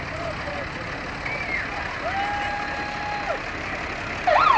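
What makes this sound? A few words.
siren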